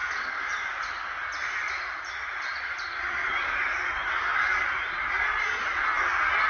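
A large colony of crows cawing all at once from their nests in the treetops, a dense, continuous chorus of overlapping calls that grows a little louder in the second half.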